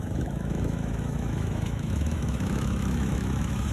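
Motorcycle engine running steadily close to the microphone, a low, even throb.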